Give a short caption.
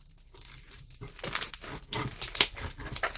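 Hands stretching and kneading a sticky slime with small beads mixed in, making dense, wet crackling and popping.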